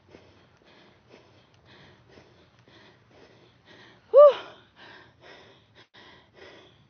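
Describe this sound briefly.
A woman out of breath from walking uphill, breathing hard in quick, even breaths.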